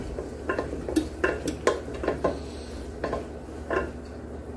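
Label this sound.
stirring pan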